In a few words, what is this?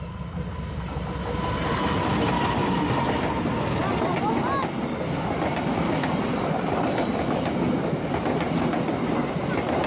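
passenger train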